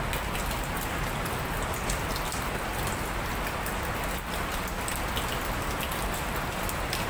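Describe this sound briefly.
Steady light rain, with single drops landing as sharp ticks here and there throughout.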